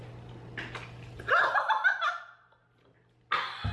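Two women laughing and shrieking. The laughter breaks off into about a second of dead silence and comes back loud near the end.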